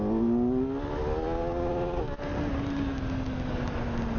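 Kawasaki Z900's inline-four engine on its stock exhaust, accelerating hard, its note rising steadily. There is a short break about two seconds in as it shifts up, then a steadier note that slowly sinks.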